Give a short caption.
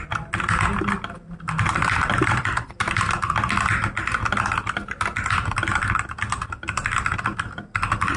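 Fast touch-typing on a Redragon K617 Fizz 61-key mechanical keyboard with Outemu Red linear switches, at around 85 words a minute.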